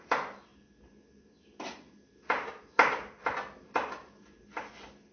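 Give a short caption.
Kitchen knife chopping ginger on a wooden cutting board.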